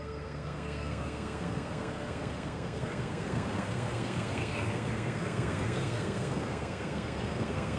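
A steady rushing noise, even and loud, that cuts off abruptly near the end.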